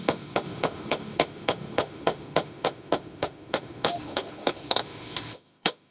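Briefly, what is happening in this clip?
Hand hammer striking a red-hot spring-steel cleaver blade on a steel post anvil while forging it to shape.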